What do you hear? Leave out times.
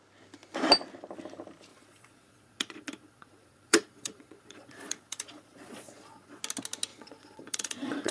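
Ratchet of a torque wrench clicking in quick short strokes as a nut on the engine is run down and tightened.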